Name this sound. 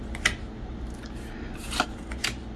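trading cards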